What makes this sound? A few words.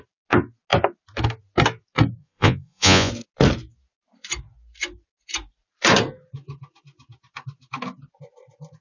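computer parts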